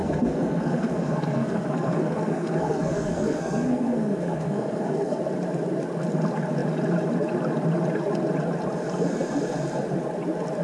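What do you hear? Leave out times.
Steady underwater rumble and hiss picked up by a camera in its waterproof housing.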